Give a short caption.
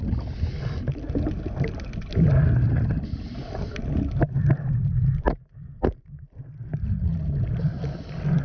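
Scuba diver breathing through a regulator underwater.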